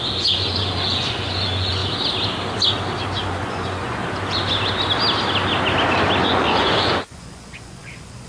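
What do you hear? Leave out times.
Outdoor ambience of many birds chirping and twittering over a steady rushing noise and a low hum.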